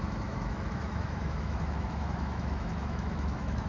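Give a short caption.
Alfa Romeo Stelvio Quadrifoglio's 2.9-litre twin-turbo V6 idling steadily, a low even hum.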